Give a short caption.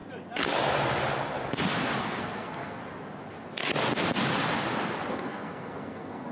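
Display-grade (1.3G) aerial firework shells bursting overhead.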